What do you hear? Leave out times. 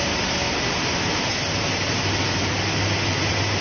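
Steady noise of dry pet food processing machinery running.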